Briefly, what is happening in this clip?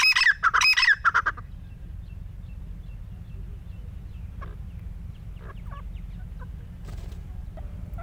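Grey francolin calling.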